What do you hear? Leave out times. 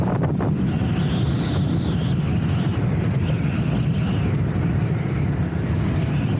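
Steady low wind rumble buffeting the camera microphone while riding an electric unicycle at speed.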